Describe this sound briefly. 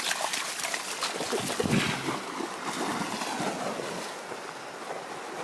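A dog splashing through shallow river water.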